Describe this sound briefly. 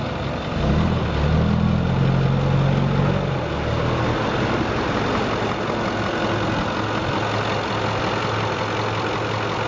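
A 2008 Ford F-450 Super Duty truck's engine running at idle.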